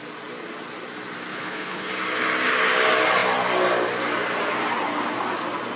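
A motor vehicle passing close by: engine and tyre noise swell to their loudest about three seconds in, then ease off only a little.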